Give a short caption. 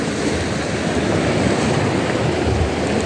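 Rough sea: waves washing and breaking on the shore, a steady rushing noise.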